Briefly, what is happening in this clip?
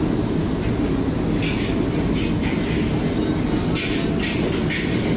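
Busy wok station in a commercial kitchen: a steady, loud rush of gas wok burners and the extraction hood, with short metallic clanks of spatulas against the woks.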